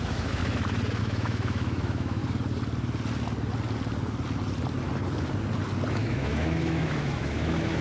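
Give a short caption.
Motor vehicle engines running, with wind buffeting the microphone.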